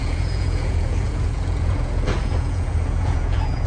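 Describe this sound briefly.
Houseboat's engine running steadily, a constant low drone, heard from on board with a few faint high chirps above it.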